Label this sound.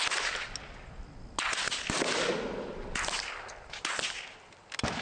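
rifle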